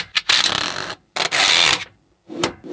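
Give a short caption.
Small magnetic balls being handled on a table.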